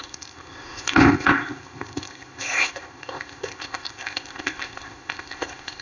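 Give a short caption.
Close-miked eating sounds of fatty pork belly being bitten and chewed.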